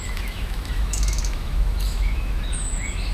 cologne, stadtgarten, gehweg nord, parkbank
auf gehweg an parkbank stehend -
stereofeldaufnahmen im juni 08 - nachmittags
project: klang raum garten/ sound in public spaces - in & outdoor nearfield recordings